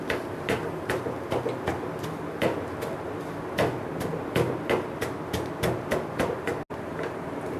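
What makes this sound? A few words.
steel cup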